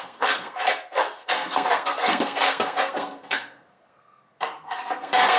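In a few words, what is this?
screwdriver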